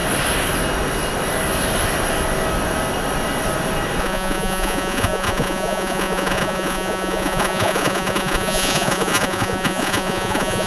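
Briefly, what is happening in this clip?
Twin-engine Airbus A330 jet airliner on its takeoff roll.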